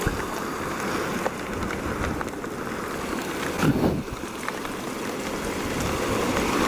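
Very heavy rain pouring down and wind noise on the camera microphone as a motorcycle rides through the downpour, its engine running low underneath.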